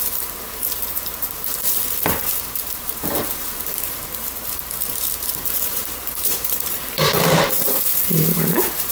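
Small craft scissors snipping off excess yarn: a few short, quiet snips spread over several seconds. Near the end comes a brief murmured voice sound.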